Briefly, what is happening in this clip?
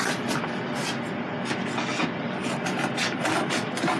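Cardboard pizza box being handled and folded: irregular scraping, rubbing and sharp clicks of the cardboard.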